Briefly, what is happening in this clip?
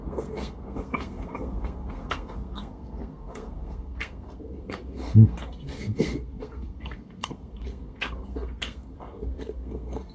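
Close-miked chewing of malatang and pickled radish: a steady run of small wet mouth clicks and crunches.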